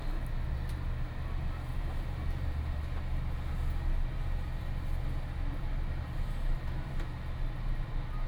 Taoyuan City Government, Taiwan - Walking in the city hall
Walking in the city hall, Take the elevator
Taoyuan District, Taoyuan City, Taiwan, 19 October 2016